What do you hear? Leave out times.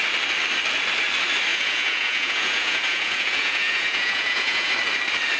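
Handheld angle grinder cutting into a brick wall: a steady, high motor whine over the grinding noise of the disc in the brick.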